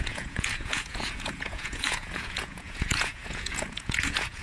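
Trekking pole tips striking a wet tarmac road in a walking rhythm: sharp clicks about once a second, with faint footsteps between them.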